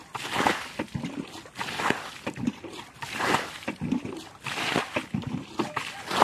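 Water splashing and sloshing in shallow muddy water, in irregular bursts about once a second.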